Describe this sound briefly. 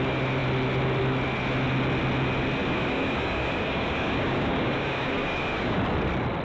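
Hobbyzone Super Cub RC plane's electric motor and propeller whining, heard from a camera riding on the plane, over heavy wind rush; the whine's pitch drifts up and down with the throttle.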